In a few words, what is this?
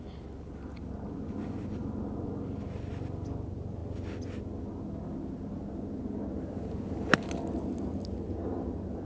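golf club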